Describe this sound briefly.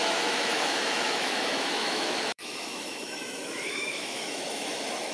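Motor traffic passing by.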